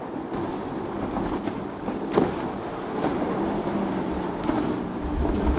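Outboard motors on center-console boats running at speed, a steady engine drone mixed with the rush of water from the hull and wake. Wind buffets the microphone near the end.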